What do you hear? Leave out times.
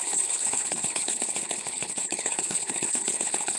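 Home-made miniature four-stroke hit-and-miss engine running with a fast, rapid clatter of firing and valve gear under a steady high whine.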